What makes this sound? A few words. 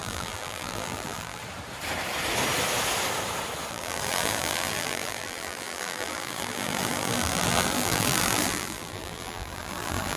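lake waves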